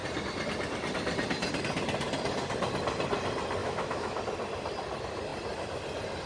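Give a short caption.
Railroad cars of a passing train rolling by on the track, a steady rumble without let-up.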